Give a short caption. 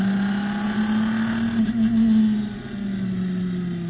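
Radical SR3's motorcycle-derived four-cylinder engine under hard acceleration on track.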